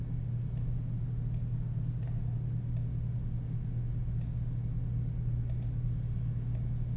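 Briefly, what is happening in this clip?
Steady low electrical-sounding hum from the recording background.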